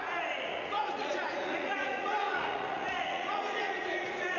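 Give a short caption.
Several men's voices calling and shouting over one another in a large, echoing sports hall, with a few dull thuds from the ring.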